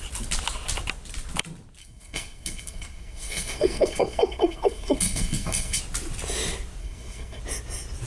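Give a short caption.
A dachshund and a beagle mix playing on a hardwood floor: claws clicking and scrabbling on the wood.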